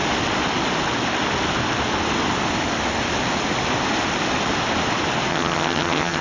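Steady rush of whitewater pouring down a natural rock waterslide in a river, churning around a swimmer being carried through it.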